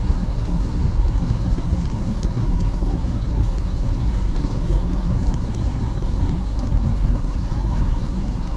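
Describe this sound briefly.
Steady road noise of a car driving at highway speed on a wet road, heard from inside the cabin: an even, low rumble of tyres and engine.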